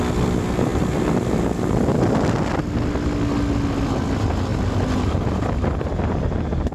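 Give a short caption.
Mini monster truck's 454 cc Arctic Cat Bearcat engine running through a car muffler while driving on pavement.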